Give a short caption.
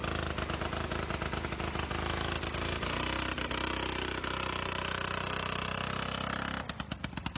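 Homemade aerosled's single-cylinder two-stroke IZh Planeta motorcycle engine running hard and driving its propeller.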